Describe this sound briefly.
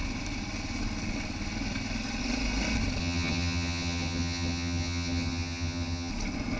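Yamaha XT660R's single-cylinder engine running steadily while the bike is ridden, with a few sharp knocks over the ride.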